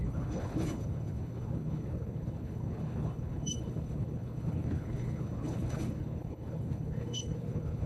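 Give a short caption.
Lottery ticket checker beeping as winning Pick 3 tickets are scanned.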